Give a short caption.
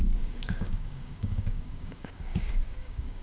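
Computer keyboard keystrokes and mouse clicks, scattered and irregular, as numbers are typed into a dialog box.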